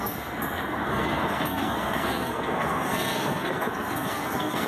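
Freight train of boxcars rolling past: a steady rumble and clatter of steel wheels on the rails.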